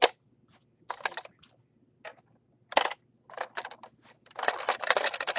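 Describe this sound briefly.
Irregular sharp clicks and knocks from the LEGO gumball machine and its gumballs being handled.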